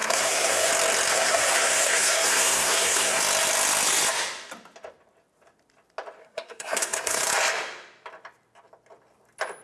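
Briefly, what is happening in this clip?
Cordless impact wrench hammering bolts tight in several bursts.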